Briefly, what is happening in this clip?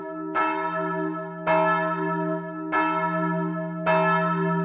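Church bells swinging and ringing.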